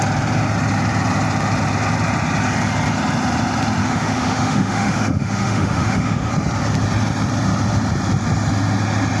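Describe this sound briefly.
New Holland 8070 combine harvester running in the field, its engine and threshing machinery giving a continuous low drone.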